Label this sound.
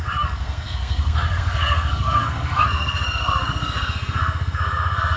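crow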